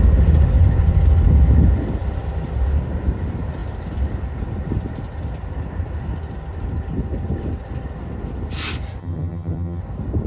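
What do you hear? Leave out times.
Set of BNSF diesel-electric freight locomotives passing close by, their engines rumbling loud and building to a peak as the units go past.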